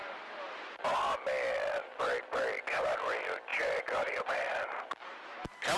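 A voice coming over a CB radio receiver, thin and hissy with the words not clear. It follows about a second of open-channel static.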